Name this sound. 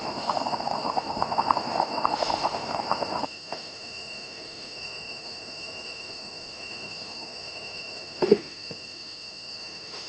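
insects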